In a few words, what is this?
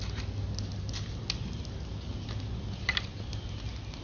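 campfire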